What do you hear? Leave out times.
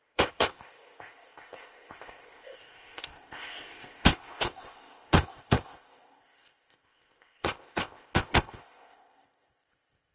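Rapid strings of pistol shots from a red-dot-sighted Carry Optics competition pistol. Sharp cracks come in quick pairs and runs, with short pauses between strings.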